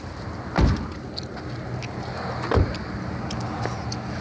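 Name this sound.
car door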